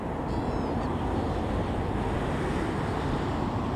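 Steady rushing noise of wind on the microphone, with the NG130 Beyer-Garratt steam locomotive running underneath it, still far off and approaching. A couple of faint high chirps come about half a second in.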